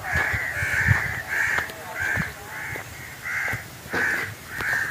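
A bird calling repeatedly outdoors, short calls about twice a second, with a few faint knocks underneath.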